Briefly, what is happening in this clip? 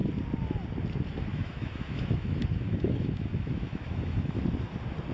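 Wind buffeting the microphone over shallow surf washing up the shore.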